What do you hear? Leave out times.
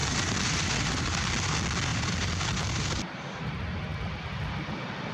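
Boeing 767-300 freighter's twin turbofan engines at takeoff thrust during the takeoff roll.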